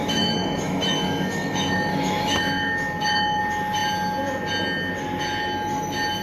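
A train running: a steady rumble under a steady whine, with occasional faint clicks.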